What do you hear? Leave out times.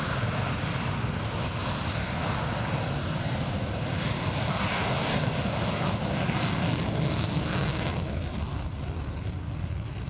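Panavia Tornado's twin RB199 turbofans at full take-off power with afterburner during its take-off roll.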